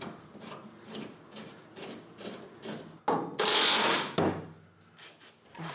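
Small knocks and rubbing from metal suspension parts being handled and worked on the bench. A little past halfway comes one louder noisy sound lasting about a second, ending in a sharp knock.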